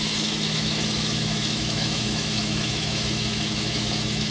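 Toasted sesame oil and minced garlic sizzling steadily in a frying pan, with a low steady hum underneath.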